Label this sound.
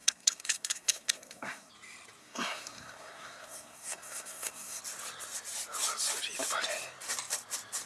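paint stirring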